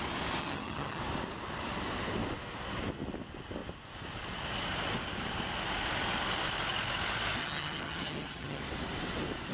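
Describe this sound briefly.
A procession of fire engines and other emergency vehicles driving past close by: heavy truck engines and tyre noise.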